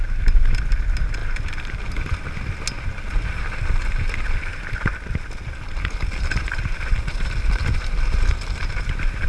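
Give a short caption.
Mountain bike riding fast downhill over a loose gravel track: tyres on stones and the frame and parts rattling, with frequent sharp knocks over bumps. A heavy rumble of wind buffets the microphone.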